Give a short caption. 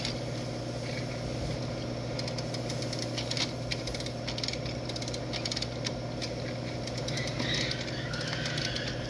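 Ratcheting clicks of a hand chain puller being worked to pull out a car's crumpled rear body panel, over a steady engine-like drone.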